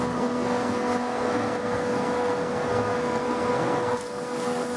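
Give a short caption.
Roll forming and robotic welding line running: a loud, steady machine drone with a constant hum.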